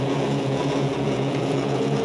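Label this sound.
electric mower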